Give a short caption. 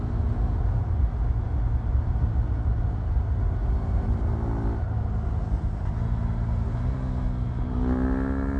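KTM Duke 390's single-cylinder engine accelerating hard in repeated bursts.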